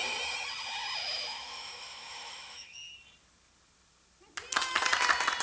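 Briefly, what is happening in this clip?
A fiddle tune ends on a last short bowed stroke.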